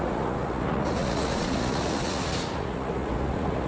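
Steady low rumble of machinery on a General Motors factory floor. About a second in, a burst of pneumatic hiss from compressed air cuts through, lasting under two seconds before stopping sharply.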